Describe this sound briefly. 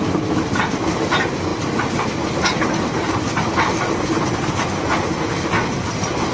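A Class 59-hauled freight train of coal hopper wagons rolling past close by with a steady rumble.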